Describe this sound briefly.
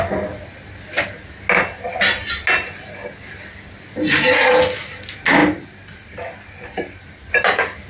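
Kitchen handling sounds from a steel rolling pin and steel rolling board: scattered short knocks, clinks and scrapes.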